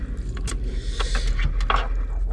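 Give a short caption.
Close-miked eating: a fork scraping a metal camping pot as it twirls spaghetti, and later chewing.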